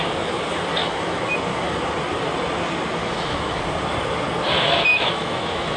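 Steady engine drone of a fire engine running its pump, with a few faint clicks.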